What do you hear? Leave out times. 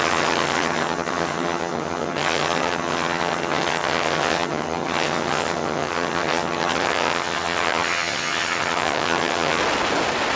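Loud, steady road noise from a fast-moving vehicle: an even rush of tyres on asphalt and wind on the microphone, swelling and easing slightly.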